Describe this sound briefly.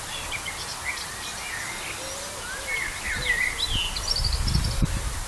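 Songbirds chirping and twittering in short, scattered calls over open pasture.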